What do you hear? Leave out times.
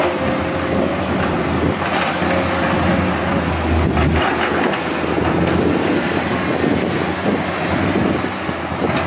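Komatsu PC210 hydraulic excavator's diesel engine running steadily under load while it digs and lifts sand, with a few short knocks scattered through.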